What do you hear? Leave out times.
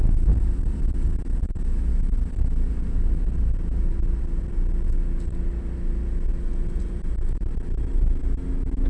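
Car driving on a narrow country road, heard from inside the cabin: a steady low rumble of engine and tyres on the road surface, with an engine note that drifts up and down as the speed changes.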